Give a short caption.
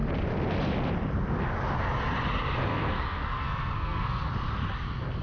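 Wind buffeting the microphone.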